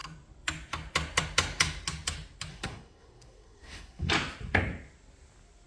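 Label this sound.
pin tool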